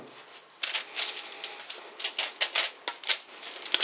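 Hands spreading thin, oil-coated raw potato slices across a baking tray lined with baking paper: irregular quick rustles of the paper and light taps of the slices, starting about a second in.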